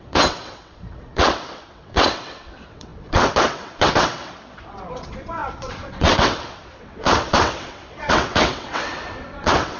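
Gunshots in an irregular string of about fifteen shots, many fired as quick pairs, each with a short echo: a competitor shooting a course of fire.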